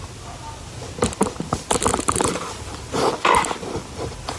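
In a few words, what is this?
handling noise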